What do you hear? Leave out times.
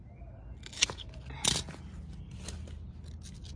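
Red-handled pruning shears snipping through plant stems.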